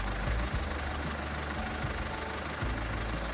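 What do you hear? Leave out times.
A vehicle engine idling steadily, with a low rumble that rises and falls unevenly underneath.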